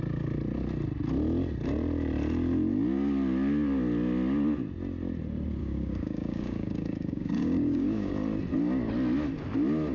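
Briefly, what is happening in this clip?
Motocross dirt bike engine under hard throttle, its pitch repeatedly rising and falling with throttle and gear changes.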